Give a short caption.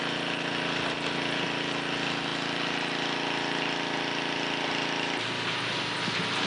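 A vehicle engine running.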